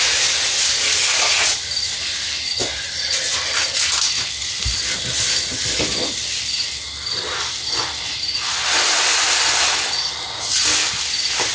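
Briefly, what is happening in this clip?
Thick cleaner foam crackling and fizzing as a soaked sponge is squeezed and kneaded in it by hand, with wet squishes and many small bubble pops.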